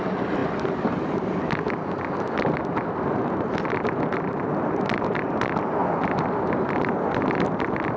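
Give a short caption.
Steady rush of wind and wet-road noise recorded from a bicycle-mounted camera riding in the rain, with frequent sharp ticks and knocks.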